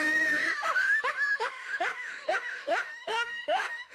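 A person laughing hard: a drawn-out opening, then a quick run of short rising 'ha's, about three a second.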